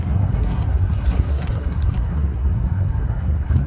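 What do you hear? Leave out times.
Steady low rumble of a Fuxing high-speed train running at speed, heard from inside the passenger car.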